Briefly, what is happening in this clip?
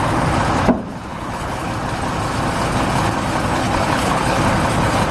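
Semi tractor's diesel engine idling steadily, with the trailer's aluminum dump bed raised on its hydraulic hoist.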